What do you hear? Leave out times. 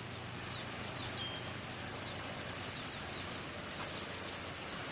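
A chorus of cicadas buzzing steadily, one high, even, unbroken sizzle with no pauses.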